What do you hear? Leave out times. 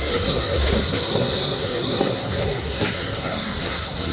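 Steady hiss and low rumble of a pot of rice-and-millet fufu cooking on the fire, with a few light knocks.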